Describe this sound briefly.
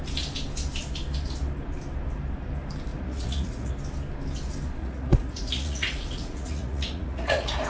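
Water poured from a plastic dipper over a baby monkey during its bath, splashing and running onto a tiled floor in repeated pours, over a steady low hum.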